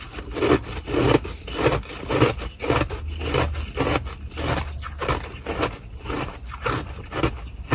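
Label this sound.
ice chewing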